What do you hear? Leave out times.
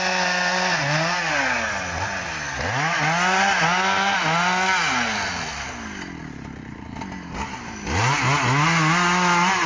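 Husqvarna 395 two-stroke chainsaw bucking felled rubber-tree logs, its engine revved up and falling back over and over as it cuts.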